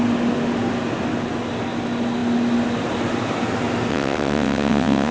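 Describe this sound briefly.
Steady mechanical hum and rush of a railway station platform.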